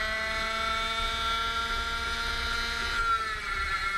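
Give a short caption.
Go-kart engine heard from onboard at racing pace.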